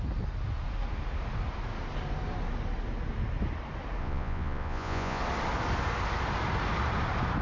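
Car driving along a town street, heard from inside a following car: a steady low rumble of engine and road with wind noise on the microphone. A louder rushing hiss comes in about four and a half seconds in and fades out shortly before the end.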